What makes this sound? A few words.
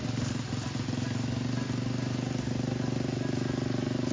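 ATV engine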